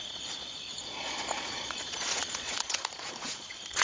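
Footsteps pushing through dry brush, with twigs and leaves crackling and brushing against the legs. A steady high insect drone sounds in the background and fades out about halfway through.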